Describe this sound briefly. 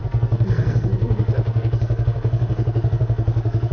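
An engine idling steadily, a low drone with a rapid, even pulse.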